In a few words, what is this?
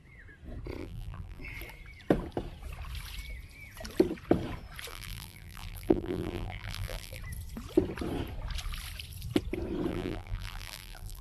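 boat paddle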